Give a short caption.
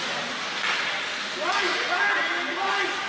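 Ice hockey rink sound during live play.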